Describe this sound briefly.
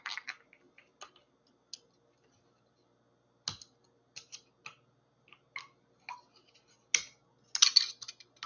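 Fingers picking at and peeling the seal off the neck of a plastic coffee creamer bottle.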